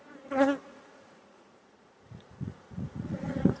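Honey bees buzzing over an open hive, with one louder, wavering buzz about half a second in and a faint steady hum after it. Low rumbling noise comes in the second half.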